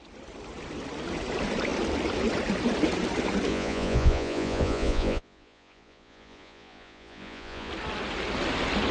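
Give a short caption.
Shallow river water rushing over limestone rocks and small rapids, a steady hiss of flowing water.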